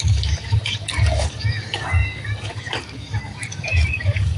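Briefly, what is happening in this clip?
Spoons and chopsticks clinking and tapping against ceramic bowls and plates while eating, in scattered irregular clicks.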